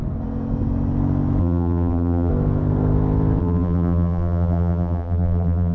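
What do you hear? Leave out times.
Aprilia Tuono 660's parallel-twin engine under way, its pitch climbing as it accelerates and dropping back at gear changes several times, over a steady rush of wind and road noise.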